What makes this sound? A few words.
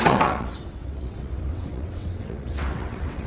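electric motor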